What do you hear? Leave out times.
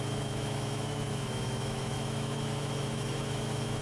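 DJI Phantom 2 quadcopter's electric motors and propellers humming steadily: a buzz of several tones that waver slightly in pitch as it flies, over a steady hiss.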